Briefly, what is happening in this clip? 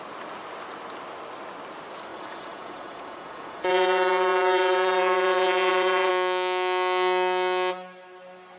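Ship's whistle of the departing ferry Ogasawara Maru sounding one long blast.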